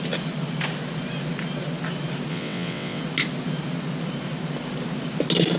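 Small clicks of hands working stranded wires into plastic butt connectors: faint ticks at first, one sharp click about halfway through and a quick cluster of clicks near the end, over a steady low hum.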